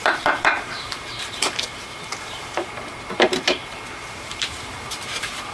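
Sharp plastic clicks and knocks as the parts of a Bissell PowerForce upright vacuum are handled: three quick ones in the first second, then a few more scattered through the rest.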